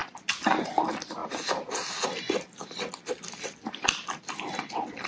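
Close-up eating sounds: slurping and chewing of spicy rice vermicelli soup, with a quick run of wet clicks and smacks.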